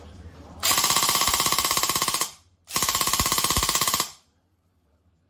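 Airsoft rifle fitted with its original muzzle firing two rapid full-auto bursts, each about one and a half seconds long with a short gap between them, the shots coming evenly and quickly and stopping sharply.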